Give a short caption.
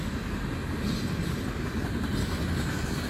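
Freight train cars rolling past close by: a steady low rumble of steel wheels on the rails, with occasional clacks as the wheels pass over the track.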